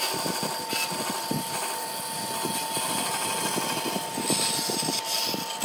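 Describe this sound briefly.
Band saw running and cutting a curve through a thick wooden board: a steady machine hum with the hiss of the blade in the wood.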